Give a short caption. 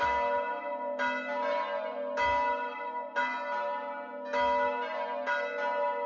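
Hand-rung church bells from a ring of four (the tenor in A cast by De Poli in 1921, the other three by Paolo Capanni in 1951) ringing in a steady, repeating pattern of strikes.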